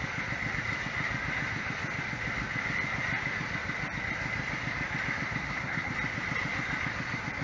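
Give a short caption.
Water-well drilling rig running steadily, its small horizontal single-cylinder diesel engine chugging with a fast even beat while the drill turns in the borehole. Drilling water sprays and splashes out around the drill head.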